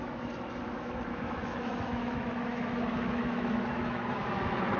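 Helicopter flying overhead: a steady engine and rotor drone.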